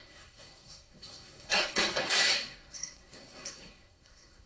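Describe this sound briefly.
Metal tools and hardware clinking and clattering while the handlebars of a new snowblower are assembled.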